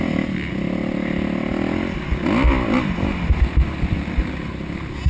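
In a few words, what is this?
dirt bike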